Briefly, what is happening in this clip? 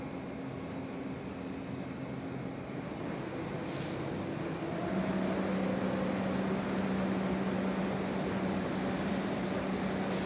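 New York City subway train running.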